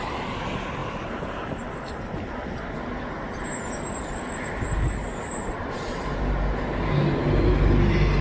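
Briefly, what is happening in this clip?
A motor vehicle passing close by on a street.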